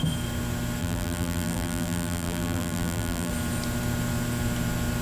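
Steady electrical hum with several fixed tones over an even background hiss, and one light tap about a quarter second in.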